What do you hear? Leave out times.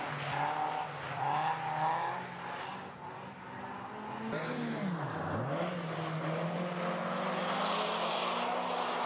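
Several racing cars' engines revving hard around a gravel track, revs rising and falling as they change gear.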